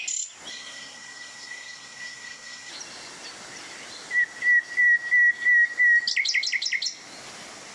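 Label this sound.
bird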